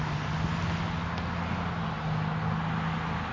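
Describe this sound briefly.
Road traffic on a residential street: a steady wash of noise with a low, even hum.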